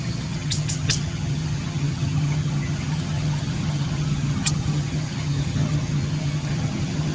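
Steady low motor rumble, with a few sharp ticks about half a second in and again near the middle.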